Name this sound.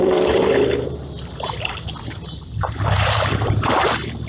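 water splashing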